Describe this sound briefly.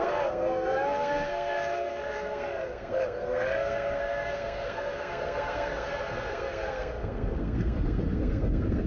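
Reading & Northern T-1 No. 2102's steam whistle blowing for the grade crossing: long blasts with a few short toots between, several notes sounding together as a chord.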